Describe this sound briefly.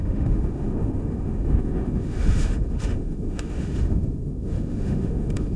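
Wind buffeting the microphone of a harness-mounted camera in paraglider flight: a steady low rush.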